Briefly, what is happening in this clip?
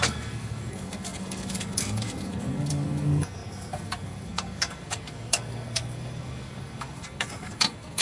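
Power drill boring into a travel trailer's thick steel frame with a DeWalt pilot-point bit, for mounting a stabilizer jack bracket: a few short starts.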